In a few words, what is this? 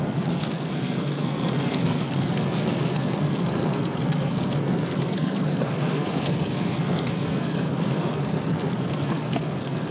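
rushing noise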